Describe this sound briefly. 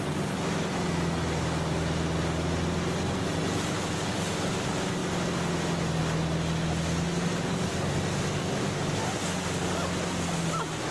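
Long-tail boat engine running loud and steady under way, over the rush of water and wind. Its note shifts slightly.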